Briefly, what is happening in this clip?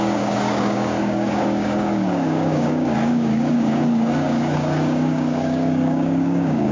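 Lifted mud truck on tractor tires ploughing through a deep mud pit.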